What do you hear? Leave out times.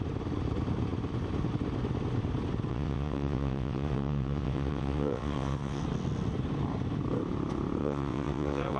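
Several motocross dirt bikes idling together at close range, with the nearest engine (the Yamaha carrying the camera) loudest.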